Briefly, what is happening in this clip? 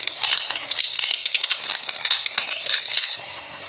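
Plastic crinkling and rustling with many small clicks as fingers rummage among plastic sample nail tips on a plastic sheet.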